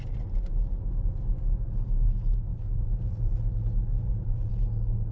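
Steady low rumble of engine and tyre noise heard inside the cabin of a moving car.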